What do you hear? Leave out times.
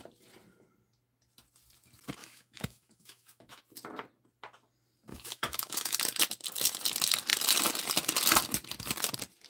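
Gloved hands handling trading cards and their plastic: crinkling and rustling as cards are slid into clear plastic sleeves.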